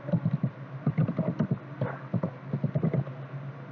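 Typing on a computer keyboard: several short runs of quick key clicks with brief pauses between them, over a steady low hum.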